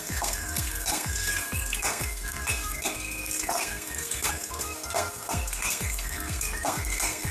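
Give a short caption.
Nuts sizzling as they fry in ghee in a metal wok, stirred with a steel spoon that clicks and scrapes against the pan many times over a steady high sizzle.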